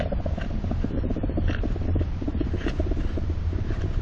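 Hedgehogs in courtship, puffing and snorting in a rapid, unbroken run of short huffs.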